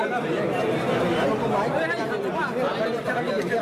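Loud chatter of many voices talking over one another in a tightly packed crowd, with no single voice standing out.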